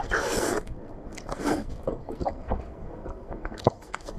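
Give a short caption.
Close-miked eating of sauce-glazed pig's trotters: biting into and chewing the sticky skin.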